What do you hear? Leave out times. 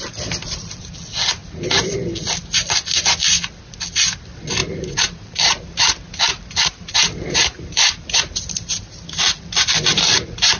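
Irregular runs of short, quiet scratchy rubbing strokes from close hand work on a metal lens mount adapter, including cotton wool being wiped over it.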